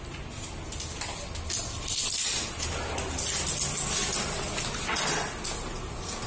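Plastic spice packet crinkling as coriander powder is shaken out of it over a large aluminium cooking pot, with a few short rustles and a light knock or clatter near the middle and again about two-thirds of the way through.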